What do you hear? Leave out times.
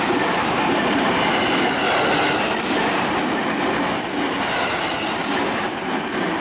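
Seibu Ikebukuro Line electric commuter train running through a level crossing, its wheels clacking over the rail joints.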